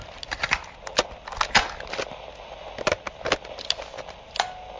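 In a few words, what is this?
radio switches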